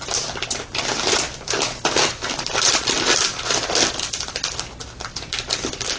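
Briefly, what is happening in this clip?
Irregular crinkling and rustling as something crinkly is handled close to the microphone.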